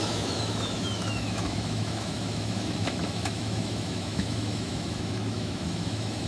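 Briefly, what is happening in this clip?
Shark Navigator Lift-Away Professional upright vacuum cleaner running on a rug.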